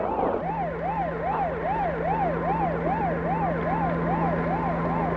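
Emergency vehicle siren in a fast yelp, rising and falling about three times a second, starting about half a second in, with a steady low hum under it.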